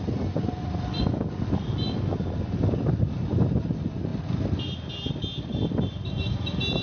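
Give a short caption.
KTM Duke motorcycle's single-cylinder engine running at low speed in a low gear.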